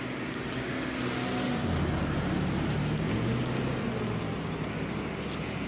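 Steady mechanical hum from a parked electric train's onboard equipment, with low tones that shift and grow louder about one and a half seconds in.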